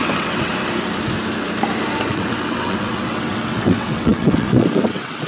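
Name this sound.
car engine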